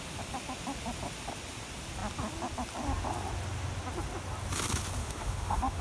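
Hens clucking softly in short clusters of low calls while they forage. About four and a half seconds in, there is a brief loud rustle.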